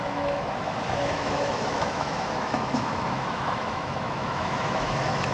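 Street traffic with a car driving past close by near the end. Faint held tones, heard in broken stretches in the first second or two, which the recorder takes for distant horns.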